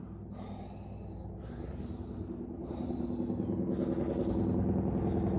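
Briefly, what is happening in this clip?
A person doing rapid, forceful breathwork.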